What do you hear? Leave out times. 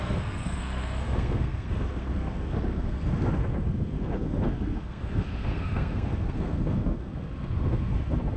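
Steady road noise and low rumble of a moving vehicle in traffic.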